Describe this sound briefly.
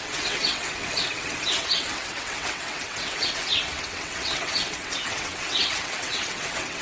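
Songbirds chirping and calling.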